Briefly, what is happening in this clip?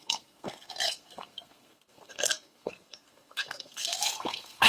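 A person gulping an iced drink from a glass, close to the microphone, with soft swallows, slurps and small wet clicks.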